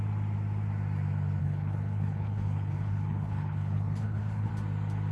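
A car engine running with a steady low drone, holding one pitch without revving.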